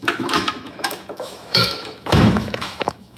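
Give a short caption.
A handheld phone being moved about, picking up a series of knocks and thuds.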